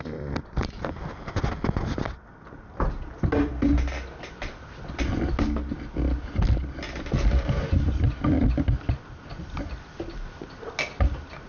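Irregular knocks and clicks with some low rumbling: handling noise while the camera is moved about.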